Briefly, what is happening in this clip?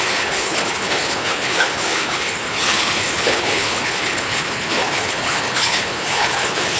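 Freight train's covered hopper cars rolling steadily past, their steel wheels clattering and clicking on the rails.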